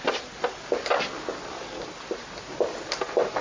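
Marker writing on a whiteboard: a string of short, irregular squeaks and taps as the letters are drawn.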